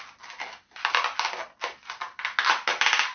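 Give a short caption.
Inflated latex modelling balloon squeaking and rubbing under the fingers as it is twisted and a section is pushed into place, in several spells with short breaks between.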